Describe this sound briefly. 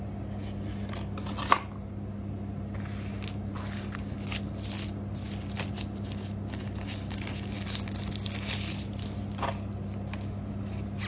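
Paper and plastic packaging being handled: scattered rustles, scrapes and small clicks as a card insert, a clear plastic case and a charger are taken out of a phone box.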